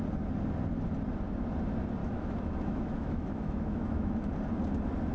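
Steady road and engine noise heard inside a moving car, a loud, even low rumble.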